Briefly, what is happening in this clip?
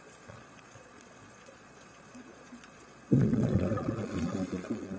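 Scuba diver's exhaled bubbles from the regulator, heard underwater.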